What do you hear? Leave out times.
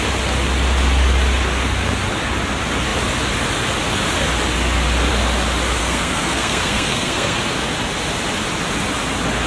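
Heavy rain falling as a steady hiss.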